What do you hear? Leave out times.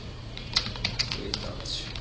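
Computer keyboard being typed on: irregular key clicks, some in quick runs and some spaced apart, over a steady low hum.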